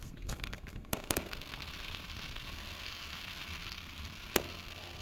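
Aerial fireworks bursting: sharp bangs, two close together about a second in and another near the end, with a dense crackling hiss between them.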